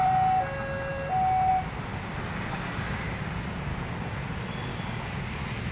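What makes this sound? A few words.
passenger train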